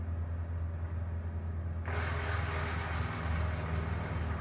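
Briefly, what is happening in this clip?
A wood chipper's engine runs steadily, with two bursts of branches being chipped.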